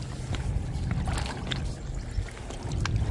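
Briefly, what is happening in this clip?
Small waves lapping against a rocky lake shore under a steady low rumble.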